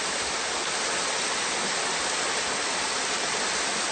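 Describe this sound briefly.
Pond water rushing steadily through a breach torn in a beaver dam, a continuous foaming cascade of draining water.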